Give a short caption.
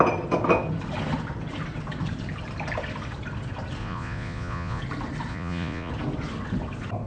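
Kitchen tap running in a thin stream into a stainless-steel sink.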